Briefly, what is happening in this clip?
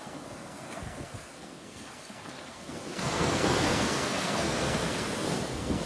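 Small waves washing up and breaking on a sandy beach, with wind rumbling on the microphone.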